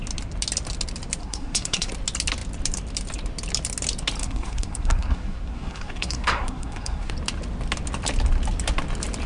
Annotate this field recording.
On the old castle stairs one can meet fast runners in the evening. After the midnight last tourists disappear and you could have the feeling that the mystic atmosphere, which unfortunately got lost long time ago.